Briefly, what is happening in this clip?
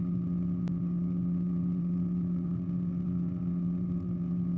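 Small boat's motor running steadily at cruising speed, an even hum that holds one pitch throughout.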